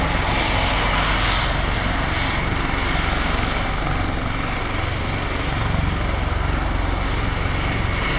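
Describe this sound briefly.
Helicopter rotor and turbine noise, steady and loud throughout: an Airbus H225 twin-turbine helicopter turning its rotors on the ground, with a Robinson R44 hovering close by.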